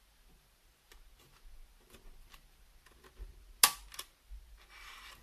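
Hands handling watercolor paint tubes and small plastic pans: scattered small clicks and taps, one sharp click about two-thirds of the way through, and a brief rustle near the end.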